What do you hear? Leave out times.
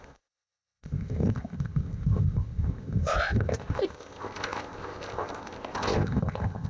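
Water noise picked up by a waterproof action camera under and at the surface of the sea: a low rumble of water moving past the housing, with scattered clicks and knocks.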